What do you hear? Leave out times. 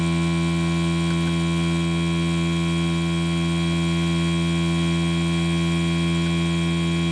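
Electric vacuum pump of a desoldering gun running with a steady hum while it sucks molten solder from a shield seam.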